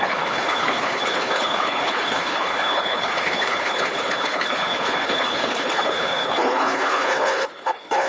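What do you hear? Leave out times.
Ex-South Australian Railways RX-class steam locomotive No. 207 running with a loud, steady rush.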